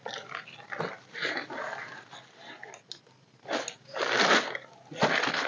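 Plastic tarp groundsheet crinkling and rustling as it is pulled and smoothed out, in irregular bursts, the loudest about four seconds in and again just before the end.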